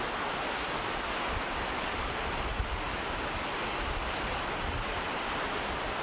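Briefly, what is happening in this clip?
Steady rush of sea surf and wind, with gusts of wind rumbling on the microphone.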